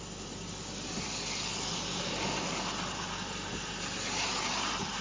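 Tyres hissing on a wet road as a car passes close by in the oncoming lane, heard from inside a car. The hiss swells over a few seconds, peaks about four seconds in, then eases, over the steady low hum of the car's own engine.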